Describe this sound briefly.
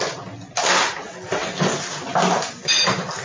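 Plastic packaging rustling and crinkling in short handfuls as it is pulled off flat-pack chair parts.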